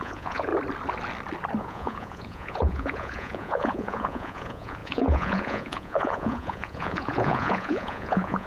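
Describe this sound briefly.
Kayak paddling: the paddle blades splash into the water stroke after stroke, with a few dull knocks.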